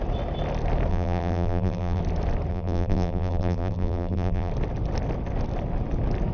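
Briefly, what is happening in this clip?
Motor scooter ride.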